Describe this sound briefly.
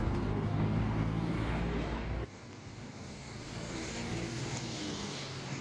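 Road traffic and city buses driving past, in short recordings joined by abrupt cuts.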